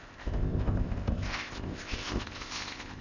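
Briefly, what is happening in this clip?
Heavy rain beating on a tent's fabric.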